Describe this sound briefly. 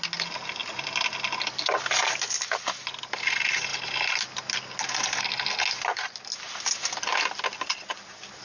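Irregular metallic clinks, clicks and rattling of screws, hand tools and metal module parts being handled while the transceiver's modules are unscrewed and pulled out.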